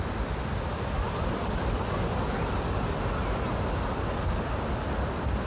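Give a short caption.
Steady rush of ocean surf breaking on a beach, with a low rumble of wind on the microphone.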